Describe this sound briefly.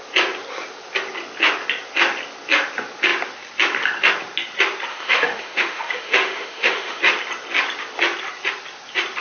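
Close-miked eating sounds: a few slurps and wet mouth clicks.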